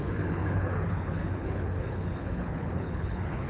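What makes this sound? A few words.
ship engine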